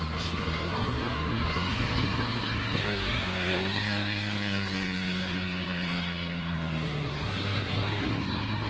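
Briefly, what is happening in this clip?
Pyrotechnic charges going off around CVR(T) tracked armoured vehicles.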